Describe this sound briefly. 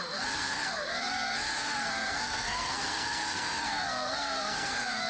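Motors and propellers of a GEPRC CineLog 35 cinewhoop drone whining loudly in flight. The pitch swings up and down with the throttle.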